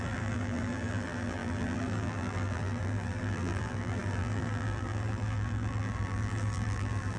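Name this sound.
ATV engine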